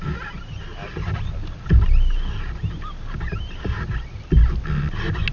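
Landing a blue catfish into a plastic fishing kayak: low rumbling wind and water noise, with two heavy low thumps, about two seconds in and again about four and a half seconds in.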